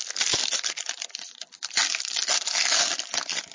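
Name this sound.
card pack wrapper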